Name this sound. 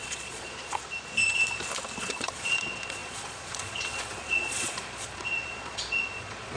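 whistling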